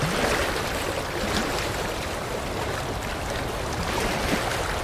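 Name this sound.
water lapping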